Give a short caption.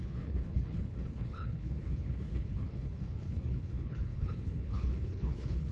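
Metra commuter train heard from inside the coach: a steady low rumble of wheels and running gear on the rails with scattered clicks and creaks, easing off as the train slows into the station.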